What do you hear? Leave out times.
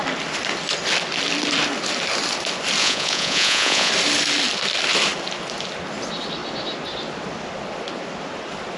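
Rustling and crackling in dry grass close to the microphone.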